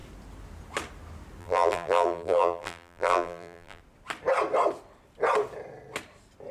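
Blue pit bull–type bully dog barking at a trainer's bite sleeve held over its head: a run of about eight loud, sharp barks in quick groups, starting a couple of seconds in. The dog barks but holds back from biting, as taught in bite-control obedience training.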